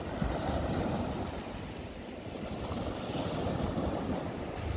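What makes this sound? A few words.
ocean waves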